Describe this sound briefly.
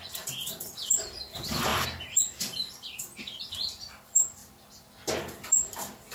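Lazuli bunting nestlings begging while hand-fed with tweezers.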